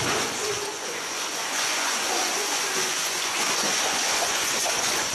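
Seawater sloshing and splashing around a sea kayak inside a sea cave, with a couple of louder splashes about four and five seconds in.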